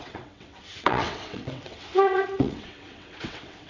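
A wooden chair knocked and dragged on a tiled kitchen floor as someone sits down at the table: a sharp knock about a second in, then a short squeak near the middle.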